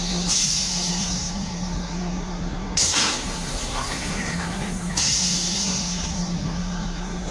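Long Island Rail Road M7 railcar toilet flushing: rinse water hisses into the stainless-steel bowl, a sudden loud rush a little over two and a half seconds in drains the bowl, then the water hisses again. A steady low hum runs underneath.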